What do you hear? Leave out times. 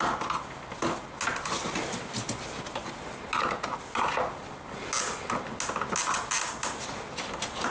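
Irregular small plastic clicks and rattles from an electrical connector clip and the plastic air box being worked by hand, the clip stuck and not releasing easily.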